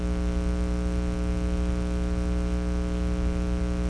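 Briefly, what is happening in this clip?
Steady electrical hum with hiss and nothing else, unchanging throughout: the empty sound track of silent archive news film.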